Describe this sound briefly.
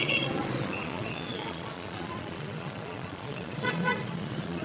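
Busy street traffic with voices in the background and short vehicle-horn toots.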